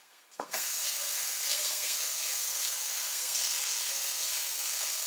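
Kitchen sink faucet running in a steady stream while hands are rinsed under it; it is turned on just under half a second in and shut off abruptly near the end.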